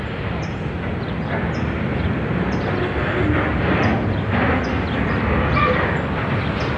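Freight train of empty open wagons rolling past at low speed, a steady rumble and rattle of the wheels on the rails.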